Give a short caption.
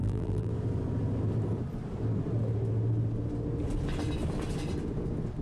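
Volvo B10M-55 bus with a mid-mounted straight-six diesel and ZF Ecomat automatic gearbox, heard from inside the saloon while under way. The engine note rises and falls, with a few short knocks and rattles along the way.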